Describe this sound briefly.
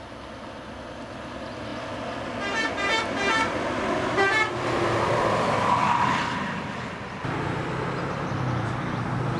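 Intercity bus coming up the road and passing close.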